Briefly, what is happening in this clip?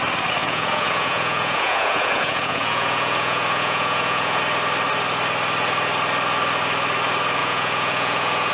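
A few faint clicks.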